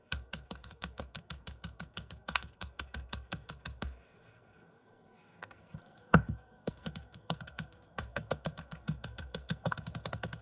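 Rapid light tapping on a loudspeaker cone, about eight taps a second, in two runs with a pause and one sharper knock between them. The taps drive the speaker as a generator to feed the transmitter.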